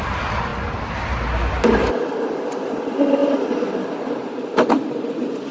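Steady outdoor rumble and hiss of wind and traffic around an open car park. About two seconds in it cuts to the steady drone of a car's cabin on the move, with two sharp clicks close together near the end.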